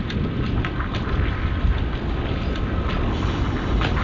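Wind rushing over the microphone of a moving bicycle, with the tyres rolling on a concrete trail and scattered light ticks.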